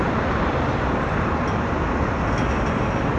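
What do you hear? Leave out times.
Jet airliner taking off.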